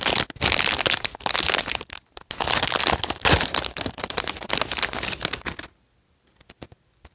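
A small plastic packet from a toy unboxing is torn open and crinkled by hand, in irregular rustling bursts. Near the end the rustling stops, and only a few faint ticks follow.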